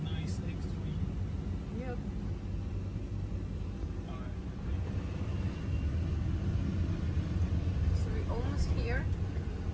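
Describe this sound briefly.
A box truck's engine and road noise heard from inside the cab while driving: a steady low rumble.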